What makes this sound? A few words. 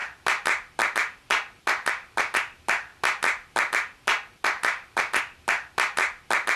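handclaps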